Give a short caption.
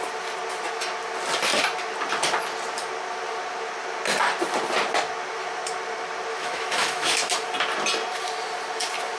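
Scattered knocks and clatter of someone rummaging through tools or a cupboard.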